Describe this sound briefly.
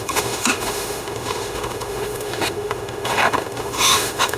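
Pen scratching on drywall as lines are drawn along a steel ruler, in several short strokes.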